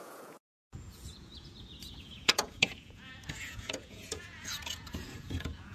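Sharp clicks and short raspy scrapes of a metal magnetic pickup tool being worked down between a car's door glass and window frame, probing for the lock inside the door. Two sharp clicks a little under two and a half seconds in are the loudest, over a low rumble.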